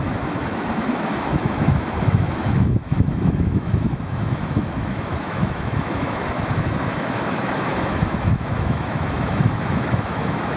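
Stream water rushing steadily over a low stone weir, a continuous roar of white water, with a gusty rumble of wind on the microphone.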